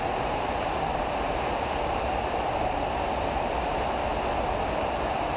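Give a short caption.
Waterfall inside a limestone cave, pouring into a rock pool: a loud, steady rush of falling water that does not change.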